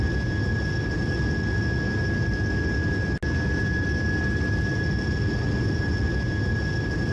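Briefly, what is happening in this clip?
Train running steadily.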